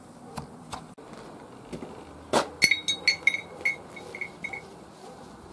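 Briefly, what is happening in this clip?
A sharp knock.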